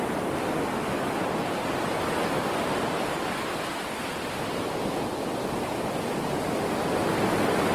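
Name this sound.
ocean waves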